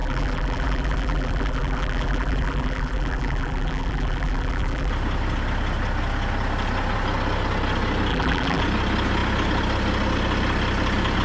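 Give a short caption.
Diesel engine of a 2003 Kenworth T800 dump truck idling steadily, heard up close alongside the truck's frame.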